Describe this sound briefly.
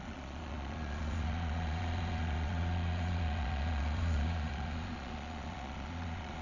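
Doosan DX55 mini excavator's Yanmar 4TNV diesel engine running under load while the machine digs soil.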